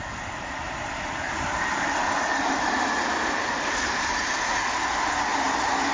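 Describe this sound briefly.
Renfe freight train with an electric locomotive passing close by. Its wheels roll over the rails with a steady ringing tone.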